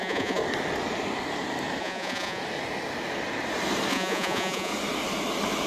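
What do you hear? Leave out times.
Hairdryer forcing air through a copper pipe into a coal-fired forge: a steady rushing hiss with a light motor whine as the coals burn under the blast.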